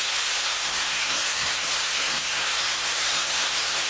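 Steady sizzling hiss of chopped asparagus, onion and garlic sautéing in saucepans on an electric stovetop.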